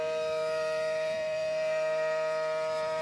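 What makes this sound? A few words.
tornado siren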